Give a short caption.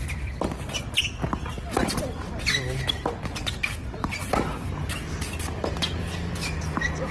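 Tennis rally on a hard court.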